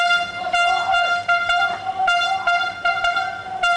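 A horn sounding in repeated loud blasts at one steady pitch, broken by short gaps.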